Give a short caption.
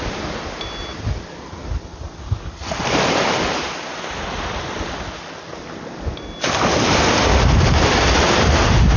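Wind buffeting the microphone over small waves breaking on a sandy shore, rising and falling in three long surges, the last the loudest.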